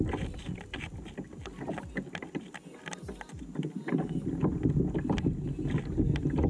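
A fishing reel cranked against a hooked shark, with many irregular sharp clicks and rattles. Under them runs a fluctuating rumble of wind on the microphone.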